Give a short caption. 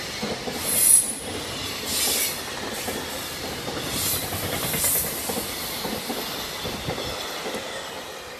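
A JR Freight EF65 electric locomotive and a long train of container flat wagons passing.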